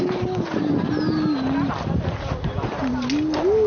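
A voice humming or singing a wordless tune in long held notes that step down and then back up, with scattered footsteps on a wood-chip path.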